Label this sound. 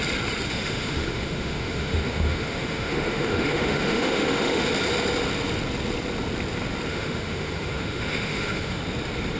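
ocean waves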